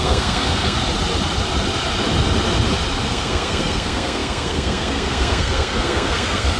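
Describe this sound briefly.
Steady rushing roar of a tall waterfall heard across a valley.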